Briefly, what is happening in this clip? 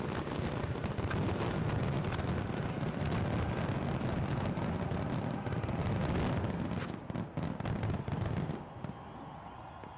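Dense fireworks finale barrage.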